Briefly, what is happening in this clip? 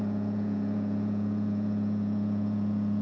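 Heavy truck's engine brake (Jake brake) barking through straight 7-inch exhaust stacks, a steady deep drone on the descent.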